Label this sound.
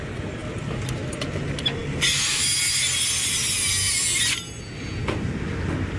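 circular saw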